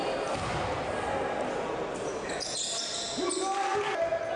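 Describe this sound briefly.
Basketball bouncing on a hardwood gym floor amid indistinct voices, echoing in a large hall.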